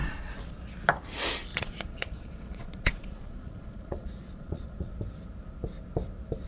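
A whiteboard eraser rubs across the board in a few swishes, then a dry-erase marker writes on it with short taps and strokes of the tip, one sharper tap about two and a half seconds in.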